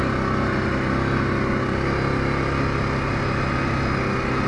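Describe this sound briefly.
Yamaha Grizzly ATV's single-cylinder four-stroke engine running steadily while riding along a dirt trail.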